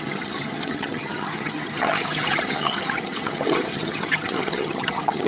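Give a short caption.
Shallow paddy water sloshing and trickling as a person wades barefoot and rummages in the muddy bottom with both hands.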